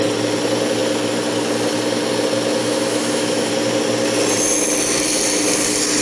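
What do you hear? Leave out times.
Belt of a Work Sharp Ken Onion Edition knife sharpener with Blade Grinding Attachment running with a steady motor hum, while the steel spine of a paring knife is ground on its coarse 120-grit belt to rebuild a broken tip. The grinding hiss comes in passes.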